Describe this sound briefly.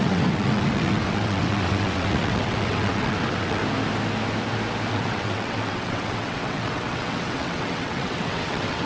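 Heavy rain hissing steadily, with vehicles passing on the flooded road.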